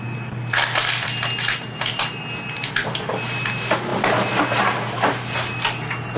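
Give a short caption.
Recyclable packaging and paper being crushed and crinkled by hand: dense, irregular crackling with many sharp clicks.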